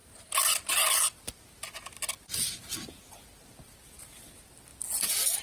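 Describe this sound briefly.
Scissors cutting.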